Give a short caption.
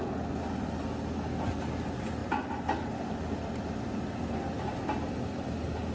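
Vibratory road roller's diesel engine running steadily under load as it tows a pickup by a steel cable, a steady low drone with a few faint short knocks.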